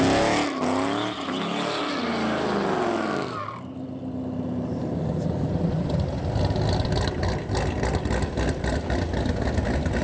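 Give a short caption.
Cammed LS V8 Chevrolet Camaro doing donuts, its engine revving up and down over squealing, skidding rear tyres.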